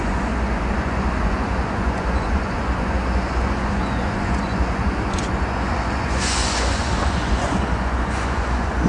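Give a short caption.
CSX GE ES44AH diesel-electric locomotive running at low power as it creeps slowly forward, with a steady deep engine rumble.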